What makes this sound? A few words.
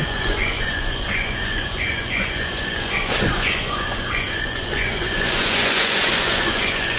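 insects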